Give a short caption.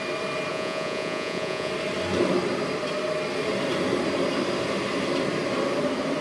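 Kirby G Series upright vacuum cleaner running steadily while it is pushed back and forth over carpet, sucking up grass clippings, with two brief knocks along the way.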